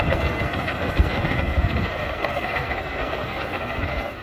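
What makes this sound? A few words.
combine harvester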